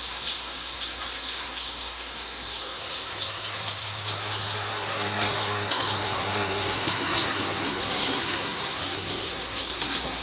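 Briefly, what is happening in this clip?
Isan sausages (sai krok Isan) deep-frying in hot oil in a steel wok: a steady sizzle full of small crackles and pops as the sausages crisp.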